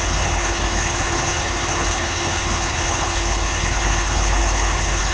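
Steady hum and rushing noise of running rooftop air-conditioning machinery: an even drone with one constant hum tone over a low rumble.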